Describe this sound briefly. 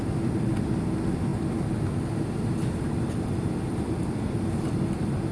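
Steady cabin noise inside a Boeing 767 airliner descending toward landing: engine and airflow noise with a steady low hum running through it.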